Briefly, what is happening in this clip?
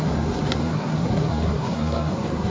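A steady low motor hum.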